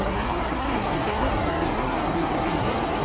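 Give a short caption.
Diesel engines of a Volvo ECR235E tracked excavator and a Volvo A30G articulated hauler running steadily under load as the excavator digs, a dense mechanical din.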